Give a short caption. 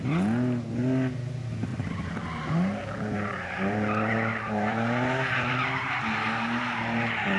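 BMW E36 competition car's engine revving hard, its pitch rising and falling again and again as the driver works the throttle, with tyres squealing as the car slides.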